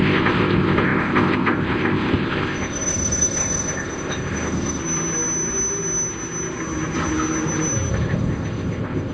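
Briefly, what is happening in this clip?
Coal pouring from a loadout chute into a moving open-top hopper car: a steady rushing din over a low hum.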